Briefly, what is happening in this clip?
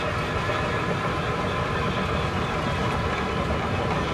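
Shantui DH17 crawler bulldozer's diesel engine running steadily as the dozer pushes soil with its blade.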